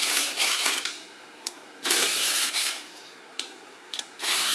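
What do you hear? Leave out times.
Socket wrench ratchet clicking in repeated short runs with pauses between them, backing out the engine's crankcase side-cover bolts.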